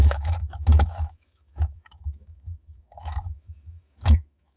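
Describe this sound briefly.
Paper and a book being handled on a desk: rustling with scattered clicks and knocks.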